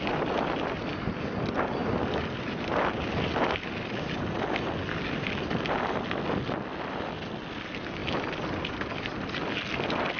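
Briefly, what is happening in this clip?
Wind rushing over the microphone of a camera riding on a mountain bike, with the tyres rolling over a dirt trail and the bike knocking and rattling over bumps.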